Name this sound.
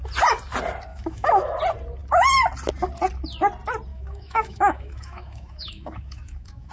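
puppy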